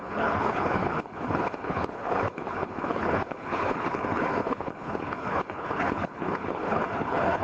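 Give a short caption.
Many firecrackers and fireworks going off across a city at once, merging into a continuous dense crackle of irregular small bangs with no pause.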